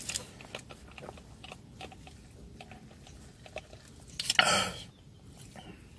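A man sipping soda through a straw from a fast-food cup: small mouth and swallowing clicks, with one louder noisy burst about four and a half seconds in.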